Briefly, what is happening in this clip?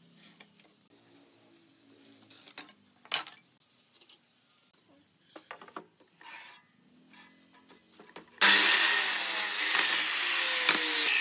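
Miter saw cutting pine boards: after a quiet start with a few light knocks from handling the wood.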